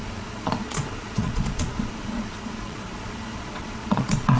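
Computer keyboard keys tapped a few at a time while working shortcuts, with the loudest cluster of taps near the end.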